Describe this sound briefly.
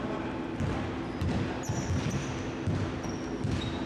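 A basketball being dribbled on a wooden court: a string of separate bounces at an uneven pace.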